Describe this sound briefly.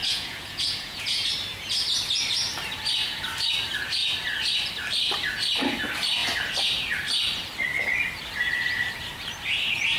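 Dawn chorus of many small birds chirping and twittering continuously.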